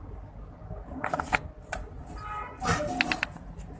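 Light clicks and knocks of a bowl and wooden spoon against a nonstick pan as cornflour is tipped in, in two small clusters.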